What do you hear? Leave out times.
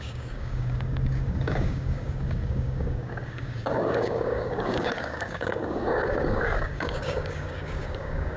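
Skateboard wheels rolling and carving through a concrete bowl: a steady rumble that swells and fades, with sharp clacks from the board scattered throughout.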